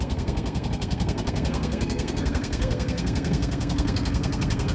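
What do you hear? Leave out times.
Motorboat engine running steadily.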